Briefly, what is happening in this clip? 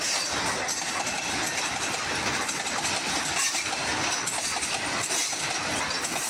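Container freight wagons rolling past at close range, their wheels clattering and clanking steadily over the rail joints.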